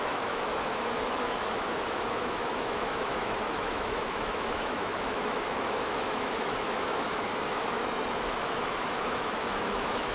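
Honeybee colony in an open hive humming steadily, an even drone with no rise or break. The beekeeper takes this calm as a sign the bees are accepting a newly introduced queen. A brief high whistle comes about six seconds in, and a sharper high chirp about eight seconds in.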